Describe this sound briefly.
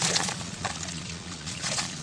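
Damp sand-cement block broken up by hand into a tub of water.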